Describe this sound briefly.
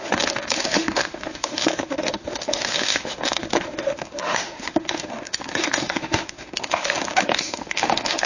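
Crinkling and rustling of plastic and paper toy packaging being handled and opened by hand, full of small crackles and clicks.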